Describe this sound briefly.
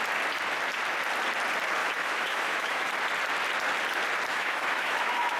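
Audience applauding, a long, steady round of clapping at an even level.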